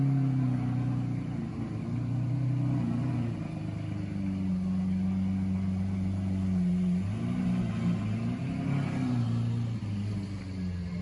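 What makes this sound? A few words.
car engine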